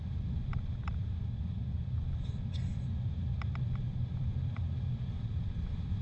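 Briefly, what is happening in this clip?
Steady low rumble of a car driving along a paved highway, heard from inside the cabin: engine and tyre noise with a few faint ticks.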